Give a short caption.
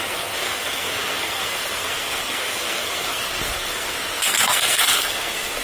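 Steady rush of water pouring out through a fishpond sluice gate into the river.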